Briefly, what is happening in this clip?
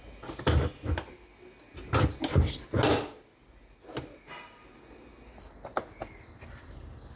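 Irregular knocks and clunks of a washing machine's clutch/gearbox assembly, with its motor and steel mounting plate, being handled and seated against the plastic tub base, in short clusters with quiet gaps between.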